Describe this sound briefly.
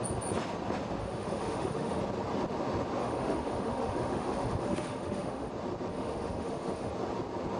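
Takachiho Amaterasu Railway trolley car running along the track: a steady rumble of wheels on rail.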